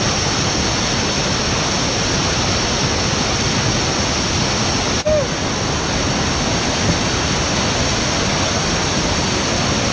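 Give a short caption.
Steady rush of whitewater pouring down a steep, rocky creek rapid running high after rain.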